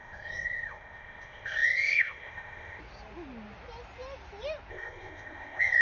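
Three high-pitched, whistle-like squeals, each rising then falling in pitch: one about half a second in, a louder one about two seconds in, and one at the very end. Lower, wavering voice-like sounds come in between.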